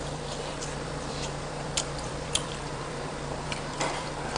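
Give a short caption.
Close-up sounds of a man eating sundae-guk: chewing, with sharp clicks of a metal spoon against the earthenware bowl scattered throughout, over a steady low hum.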